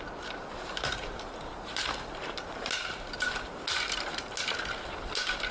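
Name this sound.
breaking branches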